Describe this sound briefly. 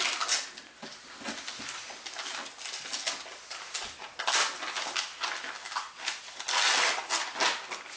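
Paper handling: envelopes being torn open and the papers inside unfolded and leafed through, a string of dry rustles and rips.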